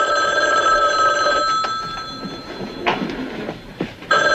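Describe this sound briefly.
Landline telephone bell ringing.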